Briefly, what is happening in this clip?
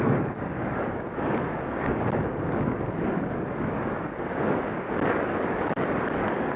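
Skis running over groomed snow during a downhill run, a steady hiss and scrape that swells slightly on turns, mixed with wind rushing over a helmet-mounted camera's microphone.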